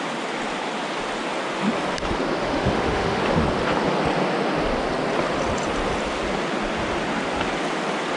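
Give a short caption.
Fast river current rushing steadily over rocks and through rapids, with a few faint clicks.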